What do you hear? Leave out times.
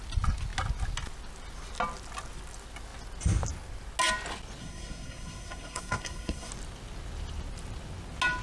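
Metal skimmer scraping and clinking against a kazan and a ceramic plate as cooked meat is lifted out of the plov: scattered sharp clinks, some ringing briefly.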